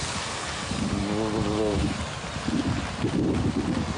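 Steady rushing noise of wind and heavy rain from a cyclone storm, with wind buffeting the microphone. A voice speaks briefly about a second in.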